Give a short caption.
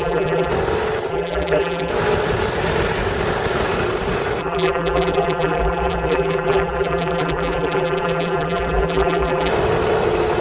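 1996 Acura NSX's stock 3.0-litre V6 engine running hard, heard from inside the cabin over steady road and wind noise.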